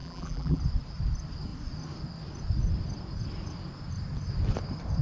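Insects trilling steadily at a high pitch, with low rumble beneath. A sudden sharp impact comes right at the end.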